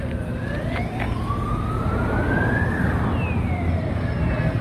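Emergency vehicle siren wailing, its pitch rising slowly to a peak about three seconds in and then falling, over a low, steady rumble of street noise.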